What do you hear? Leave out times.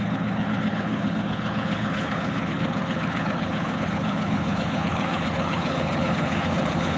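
Diesel-electric locomotives at the head of a BNSF coal train (GE ES44AC leading, with an EMD SD70MAC and a GE ES44C4) running as they approach. Their engines make a steady low drone that grows gradually louder.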